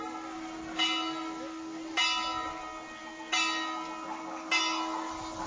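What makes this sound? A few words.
temple bell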